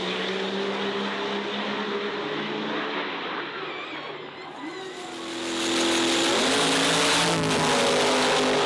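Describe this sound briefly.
Drag racing engine running hard under full throttle, its pitch jumping in steps as the gears change.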